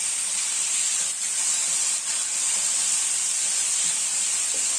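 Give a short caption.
Chopped chicken breast frying in oil in an electric nonstick pan: a steady sizzle.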